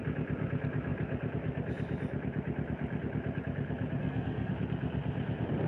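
Kawasaki Ninja 250R's parallel-twin engine running at low revs in slow traffic, a steady, evenly pulsing note.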